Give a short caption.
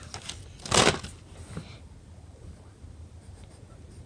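Brief rustling and handling noises close to the microphone.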